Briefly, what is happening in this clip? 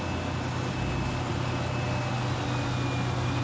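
Liebherr R 976 crawler excavator's diesel engine running steadily under load as it digs and swings, with a couple of brief hisses.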